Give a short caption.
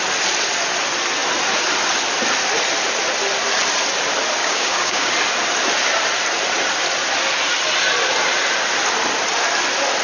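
Steady rushing and splashing of water in an indoor swimming pool, an even wash of noise with no distinct events.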